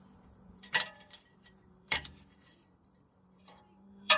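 Three sharp metallic clicks as a tool works the ABS sensor cable's retaining clip free of its bracket on the car's rear hub. The last click is the loudest and rings on briefly. A faint steady hum sits underneath.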